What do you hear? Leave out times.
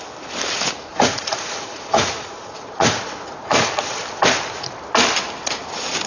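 A heavy blade chopping into a dead log that lay on the ground.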